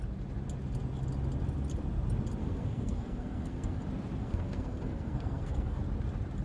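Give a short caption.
Inside a Ford's cabin while driving: a low engine and road hum whose pitch rises and falls a few times, with small rattling clicks throughout.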